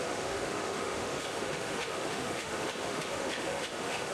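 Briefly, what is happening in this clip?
Metal spatula striking and scraping a wok as fried noodles are stir-fried and tossed: many quick clanks and scrapes over a steady frying hiss.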